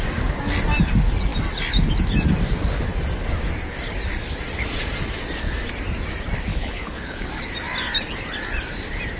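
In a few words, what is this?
birds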